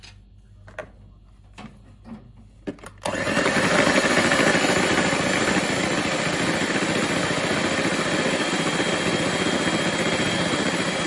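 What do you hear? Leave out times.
A few light clicks.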